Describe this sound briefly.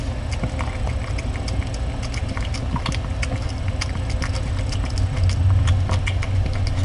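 A cat eating wet food from a metal bowl: many small irregular clicks and smacks of chewing and licking, over a low steady hum.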